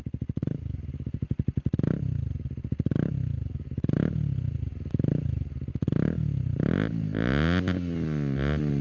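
KTM 640 Duke II's single-cylinder LC4 engine with an Akrapovic exhaust running loud, its throttle blipped about once a second. About six and a half seconds in, this gives way to a steady droning tone whose pitch wavers up and down in a regular pulse, a little under twice a second.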